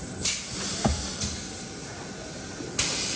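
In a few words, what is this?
hiss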